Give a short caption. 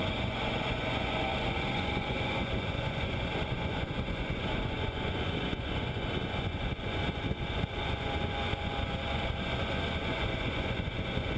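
Yamaha XT1200Z Super Ténéré parallel-twin engine running under way on an open road, its pitch rising and falling slowly as the revs change, under steady wind rush on the microphone.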